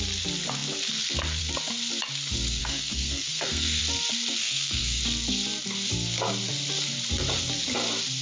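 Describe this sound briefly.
Diced dried radish sizzling in hot oil in a wok, stirred with a wooden spatula that scrapes and knocks against the pan now and then; the hiss is the radish's soaked-in water frying off.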